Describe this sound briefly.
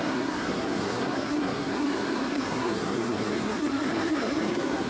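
Pulling tractor's engine running hard at a steady pitch under load as it drags a weight-transfer sled along the dirt track.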